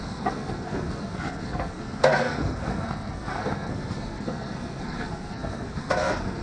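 Four-cylinder GWR King class steam locomotive 6023 'King Edward II' rolling slowly over the rails, heard from its cab. A steady rumble, with two sharp knocks, one about two seconds in and one near the end.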